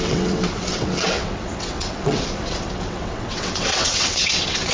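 Green painter's tape being peeled off a glued, mitered wood return piece, crackling in several quick tugs during the last couple of seconds, after a few light knocks as the piece is handled.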